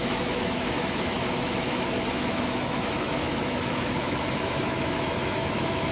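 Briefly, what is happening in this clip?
Organic fertilizer pellet production line running: a ring die granulator and its belt conveyors make a loud, steady machine drone with a constant hum through it.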